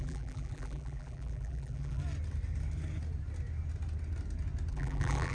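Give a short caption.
Off-road vehicle engines running and revving.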